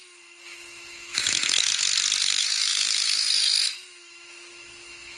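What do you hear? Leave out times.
Dremel rotary tool running with a steady whine while its tungsten carbide burr grinds out a hole in a piece of heat-treated steel.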